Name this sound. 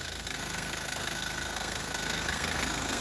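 diesel engine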